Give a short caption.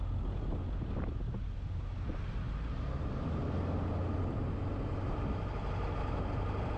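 A car driving: steady road and engine noise, mostly a low rumble.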